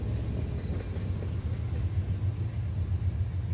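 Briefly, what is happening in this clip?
Freight cars rolling past at close range: a steady rumble of steel wheels on rail.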